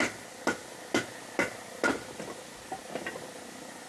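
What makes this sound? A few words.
wood splitting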